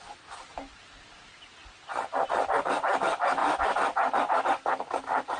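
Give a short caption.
Hand saw cutting bamboo poles in quick back-and-forth strokes, in four bouts with short pauses between them.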